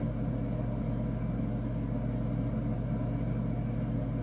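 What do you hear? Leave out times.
Homemade cabinet incubator running with a steady hum from its always-on circulation fan and the motor tilting the egg-turner trays through a turning cycle.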